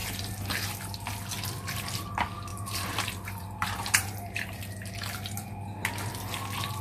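Hands squeezing and mixing yogurt-marinated beef with fried onions in a bowl: faint wet squelches and many small clicks, over a steady low hum.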